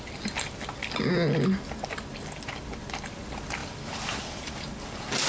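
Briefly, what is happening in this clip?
Close-up chewing of poutine, with small clicks and taps.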